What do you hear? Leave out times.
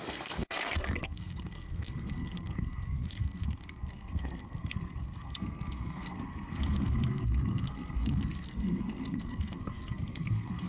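Muffled underwater sound from a submerged camera: a steady low rumble of water moving against the housing, with scattered small clicks and knocks.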